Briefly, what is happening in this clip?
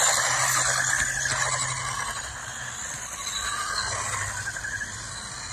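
UDI RC 1601 1/16-scale electric RC car at speed.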